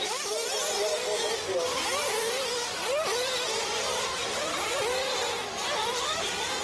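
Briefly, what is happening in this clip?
Several 1/8-scale nitro RC truggy engines racing, a high buzz that keeps rising and falling in pitch as the trucks accelerate and back off.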